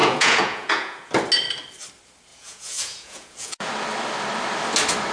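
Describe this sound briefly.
Steel fabrication on a cabinet frame: a few sharp knocks on metal.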